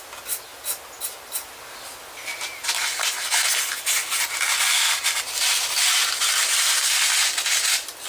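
Small brass nails tipped out of a paper envelope onto a wooden bench: paper rustling and a spill of light clicks lasting a few seconds, opening with one sharp click, with a few faint ticks before and after.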